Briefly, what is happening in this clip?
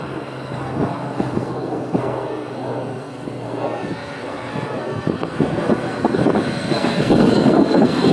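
Electric RC helicopter (Align T-Rex 550 DFC) flying, its motor and rotor whining steadily.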